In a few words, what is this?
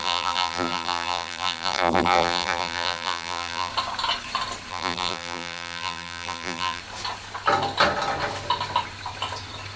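pop-pop boat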